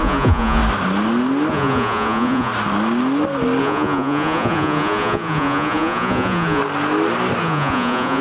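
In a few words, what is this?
car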